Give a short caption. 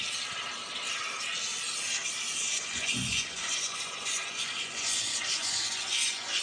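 Bee-suit mesh fabric rubbing and scraping close against the microphone.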